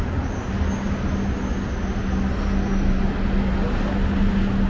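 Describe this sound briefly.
City street traffic, with a vehicle running close by and giving a steady low hum.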